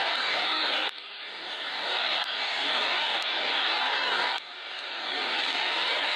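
Steady rush of the flood-swollen Snoqualmie River running near flood stage. The level drops suddenly twice and swells back each time.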